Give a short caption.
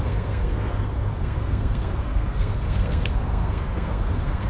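Steady low outdoor rumble.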